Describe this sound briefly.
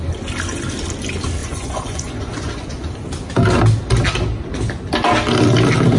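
Water from a park drinking fountain's spigot running into a plastic water jug, in two spells of filling.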